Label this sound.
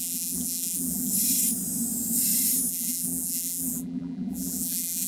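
paint spray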